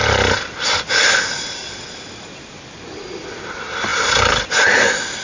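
A man snoring in his sleep: a loud rattling snore right at the start, followed by two shorter breaths, then another snore that builds up and peaks about four and a half seconds in.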